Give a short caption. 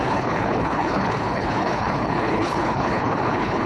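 Steady drone of heavy engines running, a low hum over a rushing noise, at a large fire.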